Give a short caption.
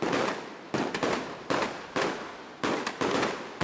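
Fireworks display.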